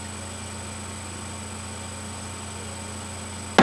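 Steady low electrical mains hum. Near the end comes one sharp knock as the plastic oil bottle is set down by the frying pan.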